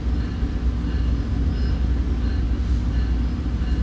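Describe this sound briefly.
Commuter train passenger coach running between stations.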